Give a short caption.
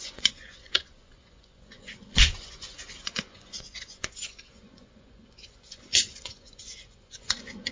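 Victorinox Rescue Tool pocket knife's fold-out tools being worked on their spring joints.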